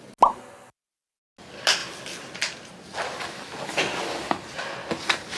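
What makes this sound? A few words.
spoon and glass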